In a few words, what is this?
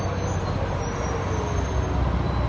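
engine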